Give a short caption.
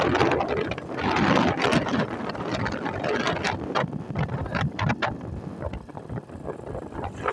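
Wind buffeting a phone's microphone in uneven gusts, with a vehicle running underneath.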